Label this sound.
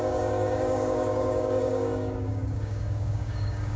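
train horn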